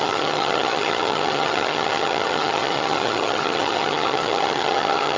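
Autoterm 4 kW diesel air heater running steadily, its blower and burner giving an even whooshing hum with a few faint steady tones.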